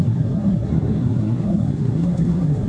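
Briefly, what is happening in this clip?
Airbus A330 airliner cabin noise in flight: a steady low rumble of the engines and rushing air, unchanging throughout.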